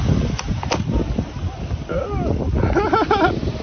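Wind noise on the microphone, with a person's voice calling out or laughing from about two seconds in.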